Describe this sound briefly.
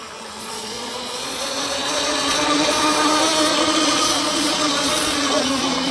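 Small OS 21XM 3.5cc glow (nitro) outboard engine on an RC tunnel-hull boat running at high revs.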